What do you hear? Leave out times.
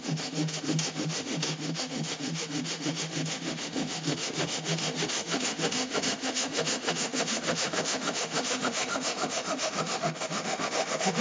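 Hand saw with coarse teeth cutting through a piece of green birch.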